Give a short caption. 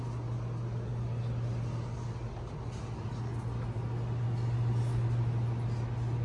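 Metro train running, heard from inside the carriage.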